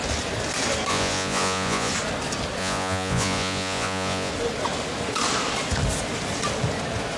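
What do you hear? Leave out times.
Badminton rally.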